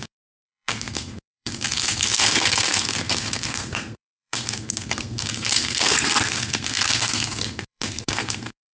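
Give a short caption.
Foil wrappers of Panini Select football card packs crinkling and tearing as they are peeled open by hand. The sound comes in several bursts, broken by short gaps of dead silence.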